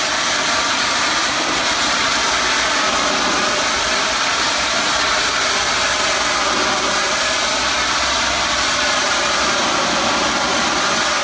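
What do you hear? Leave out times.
Hot-water pressure washer running, its high-pressure spray hissing steadily against a brick wall.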